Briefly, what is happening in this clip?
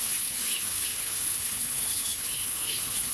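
Outdoor course ambience: small birds chirping many times over a steady high hiss and a faint low hum.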